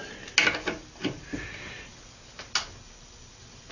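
A few scattered metallic clicks and taps, the sharpest near the end, with a brief scrape about one and a half seconds in, as a small motor in its aluminium tube mount is slid back on its base plate to tension the drive belt and a T-handle driver is set on the mount's clamping screw.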